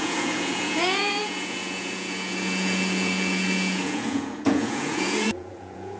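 Electric countertop mixer grinder running, a loud steady whir from its motor and steel jar. It cuts off about four seconds in, runs again for a short burst, then stops, leaving a quieter hum.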